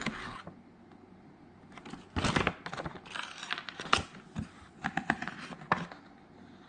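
Paper instruction leaflet rustling and crinkling as it is handled and unfolded, in scattered short rustles after a near-silent pause of about a second and a half.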